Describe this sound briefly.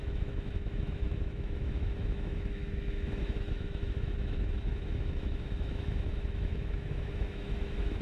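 Dragonfly ultralight's engine and propeller running, with air rushing past the open seat.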